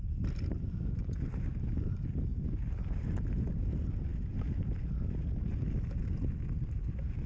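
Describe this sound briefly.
Heavy wind buffeting on an action camera's microphone as a mountain bike rides fast down a gravel trail, with tyres rolling over loose stones and the bike knocking and rattling over bumps.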